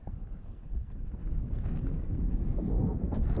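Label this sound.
mountain bike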